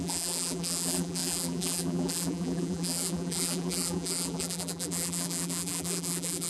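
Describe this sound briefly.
Aerosol can of Rust-Oleum Rust Reformer hissing in many short spray bursts, one after another, as a rust-converting primer coat goes onto rusty sheet-metal parts.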